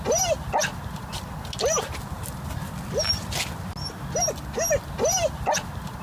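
Dog whining eagerly at a squirrel up a tree: short rising-and-falling whimpers, two or three at a time, repeated every second or two.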